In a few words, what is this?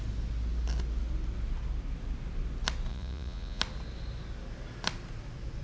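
knife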